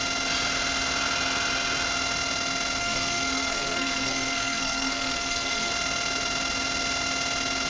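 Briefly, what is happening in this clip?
Steady electrical hum: a constant buzz made of several fixed tones stacked from low to high over a faint hiss, unchanging in level.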